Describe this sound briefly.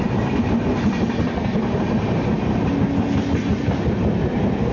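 LHB passenger coaches of an express train running through a station at speed close by: a loud, steady rumble of wheels on rail with a continuous clickety-clack.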